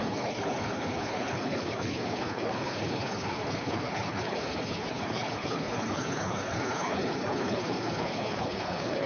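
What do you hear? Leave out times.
Battery-powered ride-on toy car rolling steadily across a tiled floor: a continuous rumble of its hard plastic wheels and electric drive.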